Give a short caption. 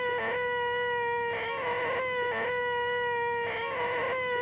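A man's high, nasal, steady 'eeeeeh' screech: the 'most annoying sound in the world' bit, looped over and over with a brief break at each repeat.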